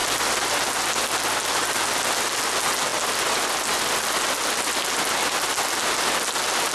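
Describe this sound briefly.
Heavy rain pouring steadily onto wet stone paving: a dense, even hiss with no let-up.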